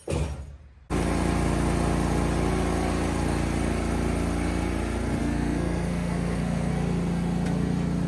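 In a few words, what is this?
lawn mower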